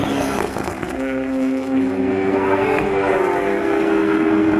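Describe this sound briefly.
Ford GT40's V8 racing engine at high revs on track. The engine note climbs in pitch, drops back at gear changes and climbs again, several times over.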